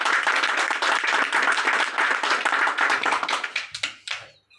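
People clapping, a quick dense patter of hand claps that dies away about four seconds in, with a last clap or two just after.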